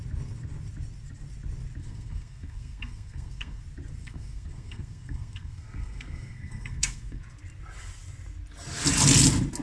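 Back of a laminated Japanese steel blade being rubbed back and forth flat on a wet whetstone during uradashi, a low steady grinding with faint clicks about twice a second. About nine seconds in, a brief louder rush of water noise lasting under a second.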